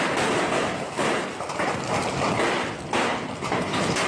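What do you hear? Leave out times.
Heavy wind-driven rainstorm.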